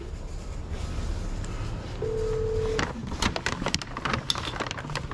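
Telephone tones from a phone: a steady two-note dial-type tone that cuts off just after the start, and a second, shorter tone about two seconds in. A run of short clicks and rustles follows near the end.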